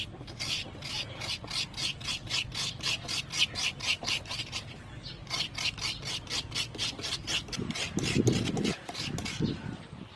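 Fresh coconut meat being scraped out of a half shell with a hand coconut scraper: quick rasping strokes, about four a second, with a brief dull bump about seven and a half seconds in.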